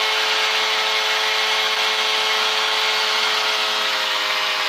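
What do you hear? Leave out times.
Light aircraft's piston engine and propeller running at steady power in flight, a constant drone with rushing airflow over the airframe.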